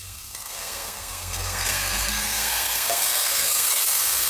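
A pan of spiced onion-tomato masala sizzling as boiled pigeon peas are tipped into it; the sizzling swells over the first couple of seconds, then holds steady.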